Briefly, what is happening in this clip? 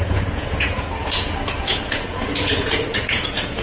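Wet mouth noises of people eating momos straight off their plates without using their hands.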